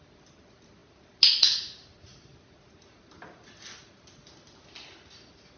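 A pet parrot giving one loud, sharp squawk about a second in, followed by a few light taps and clicks.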